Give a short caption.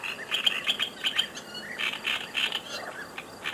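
Birds chirping and singing with frogs calling, a steady chorus of small high chirps.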